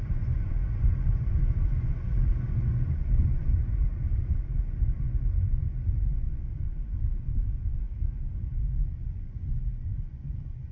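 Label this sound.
car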